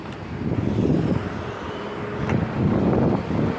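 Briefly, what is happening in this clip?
Road traffic passing close by on a street.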